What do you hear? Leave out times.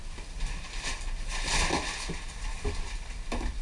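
Clothing being pulled down off the back of a door: fabric rustling with knocks and clatter from the door and its fittings, in irregular bursts.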